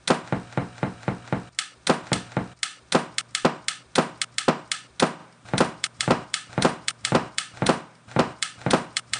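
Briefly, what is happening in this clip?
Record played back through hi-fi speakers.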